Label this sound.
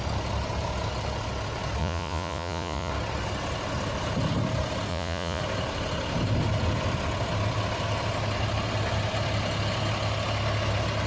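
diesel engine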